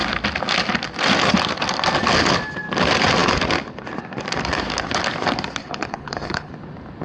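Silver plastic mailer pouch crinkling as it is handled, in several bouts of rustling with short pauses between.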